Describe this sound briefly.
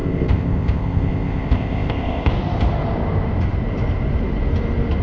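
Siemens Vectron electric locomotive running at speed with a freight train: a steady low rumble with a constant high whine over it and scattered sharp clicks from the wheels on the rails.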